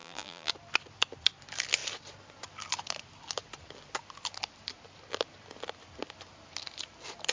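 A person chewing and biting into cooked crab, with irregular sharp cracks and crunches of shell.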